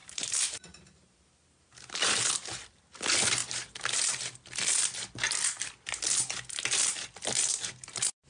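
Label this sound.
slime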